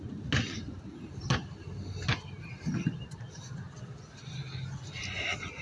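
A basketball bouncing on a concrete pad after dropping through the hoop: three sharp bounces, each a little closer to the last, then the ball rolls away quietly.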